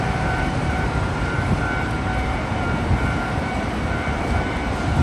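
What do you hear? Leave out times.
City traffic noise.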